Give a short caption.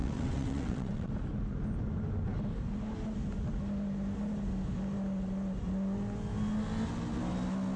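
Opel Kadett race car engine heard from inside the cabin under hard racing, its pitch climbing and falling back again and again through gear changes and lifts.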